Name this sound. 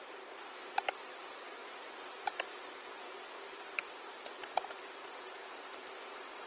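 computer keyboard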